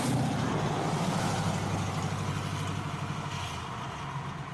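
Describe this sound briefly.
1979 Chevrolet Camaro's 6.6-litre small-block V8 exhaust as the car drives past.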